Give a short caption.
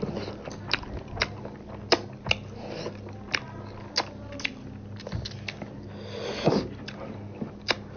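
Close-miked eating sounds from people eating chicken curry and rice with their hands: chewing, lip smacks and irregular sharp mouth clicks.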